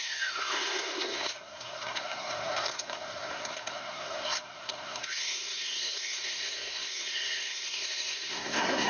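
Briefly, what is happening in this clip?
Angle grinder with a flap disc sanding and shaping wood.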